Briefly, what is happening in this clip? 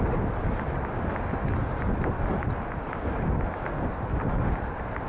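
Bicycle riding over brick paving: steady tyre rumble with many small rattling clicks, mixed with wind noise on the microphone.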